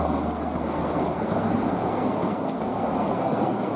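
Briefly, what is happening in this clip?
Steady rumble of a 7¼ in gauge miniature railway train running along the track, heard from on board.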